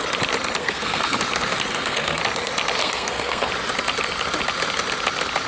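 Kyosho Blizzard RC snowcat driving through snow: its electric drive runs steadily under a rapid, irregular clicking clatter from the plastic tracks.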